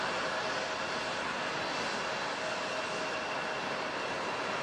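Jet airliner engines running: a steady rush with faint high whine tones and no change in level.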